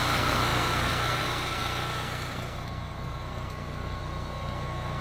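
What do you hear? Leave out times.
Champion 14 kW home standby generator's engine running steadily on its self-test start, a low hum.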